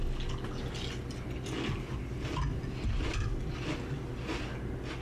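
Spoons clinking and scraping in bowls of cereal and milk, with wet chewing of the cereal; scattered small clicks, the clearest knock about two and a half seconds in.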